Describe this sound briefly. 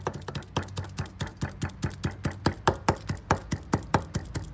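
A cleaver chopping dried red chilies on a thick wooden chopping block.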